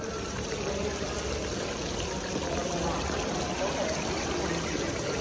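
Indoor water-wall fountain: water sheeting down a stone wall and splashing into a pebbled pool, a steady rushing trickle. Faint voices murmur underneath.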